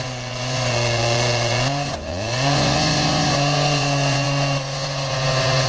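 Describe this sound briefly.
Husqvarna 3120 XP chainsaw, a large two-stroke saw, running at high revs while cutting into the base of a big burnt tree trunk.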